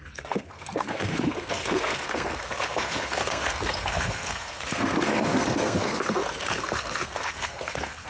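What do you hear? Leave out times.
Silver Labrador retriever puppy splashing and wading through shallow water, its paws churning and slapping the water.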